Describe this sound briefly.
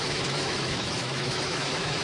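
Detroit Diesel 6-71 naturally aspirated two-stroke inline-six diesel in a 1968 GMC water truck, running steadily and loudly.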